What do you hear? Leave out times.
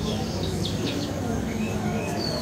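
Small birds chirping repeatedly in short, quick downward-sweeping calls.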